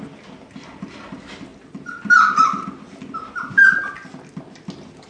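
Keeshond puppies whimpering with short, high, slightly falling whines, the loudest about two seconds in and a few more around three and a half seconds in, over the steady smacking and lapping of the litter eating mash from a stainless steel feeding saucer.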